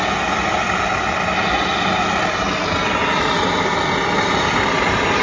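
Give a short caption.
A steady, unbroken mechanical drone, even in level throughout.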